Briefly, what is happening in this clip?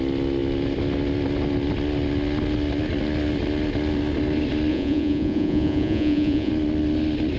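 Turbocharged single-cylinder pit bike engine running under load while the bike is ridden over a gravel track, with low wind and road rumble.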